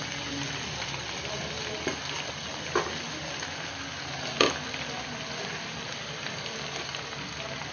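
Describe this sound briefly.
Diced potatoes and fresh fenugreek leaves frying in a kadhai, a steady sizzle that eases off slightly.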